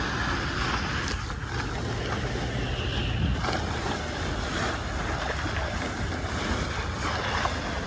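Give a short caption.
Water rushing and splashing along the hull of a sailboat under way, with wind buffeting the microphone as a steady low rumble.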